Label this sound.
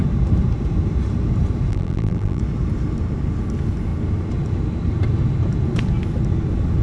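vehicle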